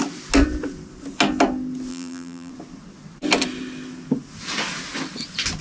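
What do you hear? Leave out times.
A handful of light metal clicks and clinks, a few of them ringing briefly, as a caliper is opened and set against the turned metal workpiece held in the lathe chuck to measure its diameter.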